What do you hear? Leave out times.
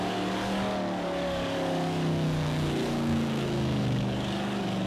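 Car engine held at high revs during a burnout, its pitch rising and falling repeatedly as the throttle is worked, over a steady hiss of noise.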